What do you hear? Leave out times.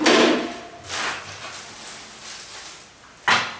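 Clear plastic packaging bags crinkling and rustling as welding cables and a ground clamp are unwrapped by hand.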